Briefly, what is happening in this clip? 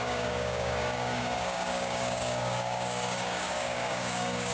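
A steady motor hum with several held tones runs throughout, from an unseen machine.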